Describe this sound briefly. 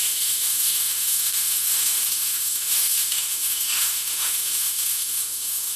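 Butter-brushed stuffed flatbread (Tunisian mtabga) sizzling steadily in a frying pan, with a few faint crackles.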